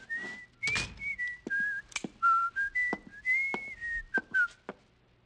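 A man whistling a tune, a run of notes stepping up and down that ends about four and a half seconds in, with sharp knocks and clicks in between.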